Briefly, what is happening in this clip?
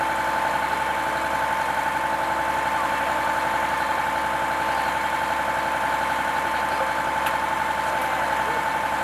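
Engine of a WWII landing craft running steadily under way, a hum with several held tones.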